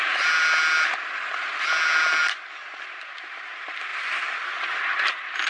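Mobile phone vibrating with an incoming call: buzzing pulses of under a second, about one every second and a half, cut off about two seconds in. After that comes quieter street ambience with a couple of light knocks.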